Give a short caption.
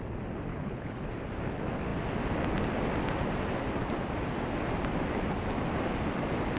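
Wind rushing over the microphone of a small keychain camera riding on a radio-controlled airplane in flight.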